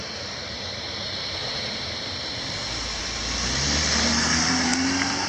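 The last of a passing freight train fading away, then a car engine accelerating across the grade crossing from about two and a half seconds in, its note rising.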